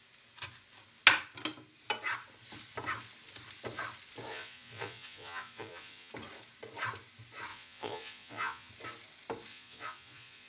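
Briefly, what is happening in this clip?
Kitchen knife chopping green pepper on a wooden cutting board.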